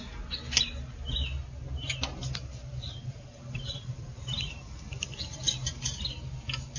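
A cat eating from the mouth of an old stoneware jar: faint, scattered clicks of chewing and licking, with short high chirps in between.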